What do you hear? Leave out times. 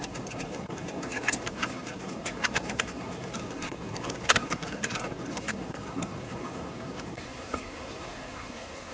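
Kitchen knife tapping and slicing through cabbage and onion on a plastic chopping board, in scattered light taps.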